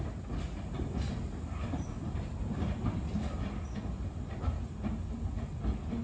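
Talyllyn Railway steam locomotive Tom Rolt running slowly into the shed, a steady rumble with wheels clicking over the rail joints. The sound cuts off abruptly near the end.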